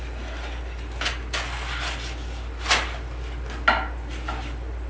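Light rustling and a few short knocks from hands handling a foam pumpkin and silk-flower arrangement in a woven basket, the sharpest knocks about three and four seconds in, over a steady low hum.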